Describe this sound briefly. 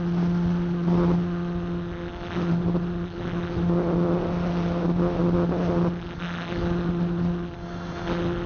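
Parkzone Radian's electric motor and propeller running at a steady pitch, heard from a camera on the plane, with wind rushing over the microphone in gusts. The hum briefly drops out a few times.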